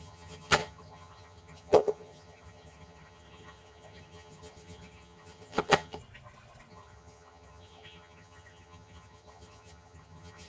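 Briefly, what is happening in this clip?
Large kitchen knife cutting through a round green eggplant and knocking down onto the chopping board.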